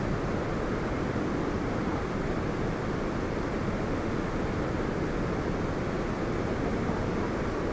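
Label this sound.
waterfall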